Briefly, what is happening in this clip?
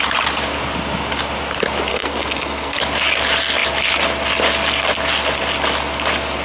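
Scattered sharp clacks of drill rifles being handled, with shoes scuffing and stepping on asphalt as a drill platoon gets up and walks off.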